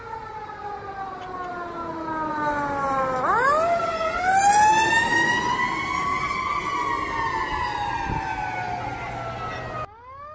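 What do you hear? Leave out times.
Fire truck sirens wailing.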